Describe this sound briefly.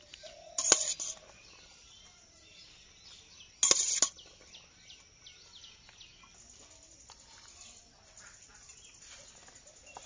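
Chickens clucking on and off.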